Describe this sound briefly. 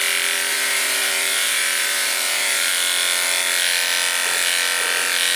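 Cordless electric pet clippers running with a steady motor hum as they shave matted fur off a long-haired cat.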